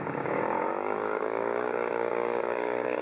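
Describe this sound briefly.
Speedway motorcycle's single-cylinder 500 cc methanol engine racing around the dirt oval, its pitch rising and falling repeatedly as the throttle is worked through the bends and straights.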